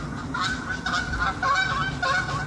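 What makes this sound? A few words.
goose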